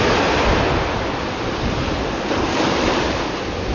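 Ocean surf washing over a rocky shore in a steady rush, with wind buffeting the microphone.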